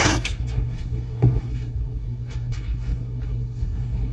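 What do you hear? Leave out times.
Hands handling crushed gym chalk and chalk blocks in a tray of powder.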